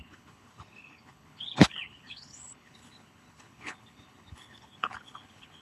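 Birds chirping, with a quick rising call a little after one and a half seconds in. A few sharp knocks come through as well; the loudest, about one and a half seconds in, is the loudest sound here.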